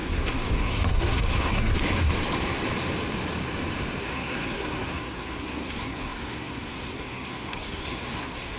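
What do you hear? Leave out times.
Whitewater rapids rushing steadily around a kayak.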